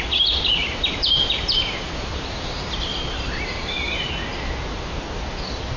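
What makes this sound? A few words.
bird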